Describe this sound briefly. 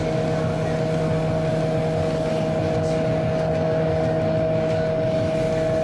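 Airplane engines running steadily in flight, heard from inside the cabin.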